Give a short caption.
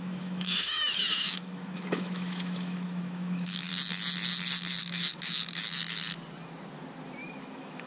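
Fly reel's click drag buzzing in several loud bursts as line is pulled off it.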